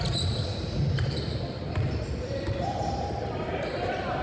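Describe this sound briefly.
Basketball game in a large, echoing gym: a ball bouncing on the hardwood court, with a steady stream of sharp knocks and players' voices calling out across the hall.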